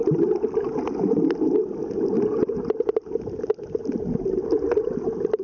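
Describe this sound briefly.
Muffled underwater sound picked up by a camera in a waterproof housing: a steady low wash of moving water.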